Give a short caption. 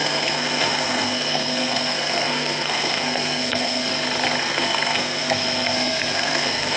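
Small screw oil press driven by an electric motor through a gear reducer, running steadily while pressing walnut kernels: a constant motor hum and whine, with scattered small clicks.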